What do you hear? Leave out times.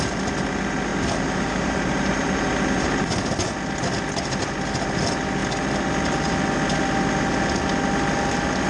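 Engine of a snow-clearing machine running steadily, with crunching and scraping of snow and scattered clicks over it.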